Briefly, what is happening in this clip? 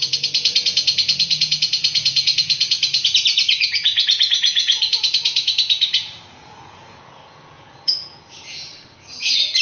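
Fischer's lovebird giving its long ngekek.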